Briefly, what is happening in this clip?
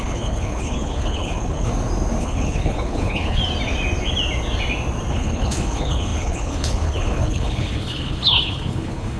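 Many small birds chirping and twittering in irregular bursts over a steady low rumble.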